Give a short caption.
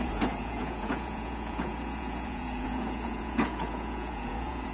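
Caterpillar backhoe loader's diesel engine running steadily as the rear bucket digs rocky soil, with frequent sharp clanks and knocks.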